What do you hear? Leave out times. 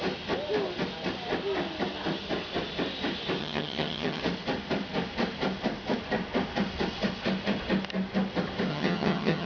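Steam locomotive working a passenger train away from the station, its exhaust beating in a steady rhythm over a continuous hiss.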